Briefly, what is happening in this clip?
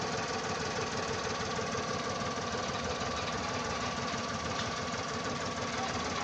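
VW Polo 1.2 12V three-cylinder petrol engine idling with a rapid, even pulsing, heard close up from the engine bay.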